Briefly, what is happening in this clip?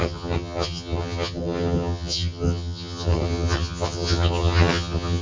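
Close-miked chewing of a mouthful of cooked beef bottom round steak, with many wet mouth clicks.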